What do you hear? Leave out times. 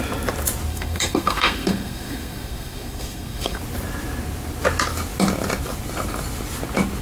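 Scattered light clicks and knocks of guitar pedals and wooden spacers being shifted and pressed into place on a pedalboard.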